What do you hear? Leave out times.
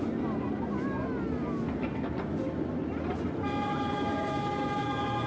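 A train running with a steady low rumble.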